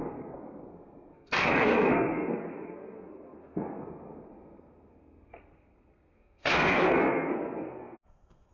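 Two loud shotgun blasts about five seconds apart, each ringing out for over a second, fired at flying clay targets. Two fainter bangs come before them, one just after the start and one about three and a half seconds in.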